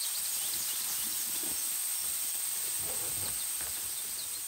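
Outdoor ambience of a steady, high-pitched insect chorus with faint, scattered small chirps over it. The whole sound fades down near the end.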